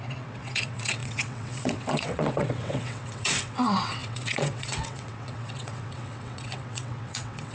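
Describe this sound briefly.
Plastic Gundam model-kit parts being detached from their runner: scattered sharp clicks and snaps of plastic, with handling of the pieces, over a low steady hum.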